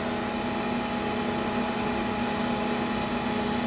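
A steady low electrical hum, with a few faint thin higher tones over it.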